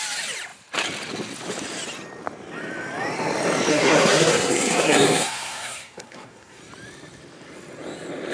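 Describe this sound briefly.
Electric radio-controlled truck's motor whining, its pitch rising and falling with the throttle. It runs in several bursts with sudden breaks between them.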